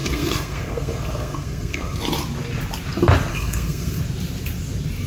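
Close-up mouth sounds of a man drinking from a foam cup and chewing, soft wet clicks and smacks, with one sharp thump about three seconds in.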